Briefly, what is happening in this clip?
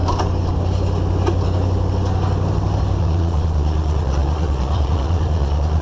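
GMC Suburban's engine running steadily while towing a loaded flatbed trailer, a low hum picked up through a camera suction-cupped to the rear window, with road noise and a few light rattles.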